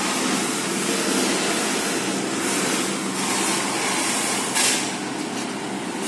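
Steady mechanical hum under an even hiss, with one sharp click about four and a half seconds in.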